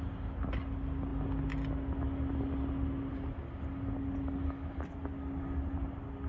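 Vehicle engine idling steadily: a constant hum over a low rumble, with a few light clicks.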